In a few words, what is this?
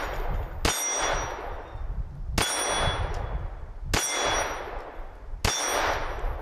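pistol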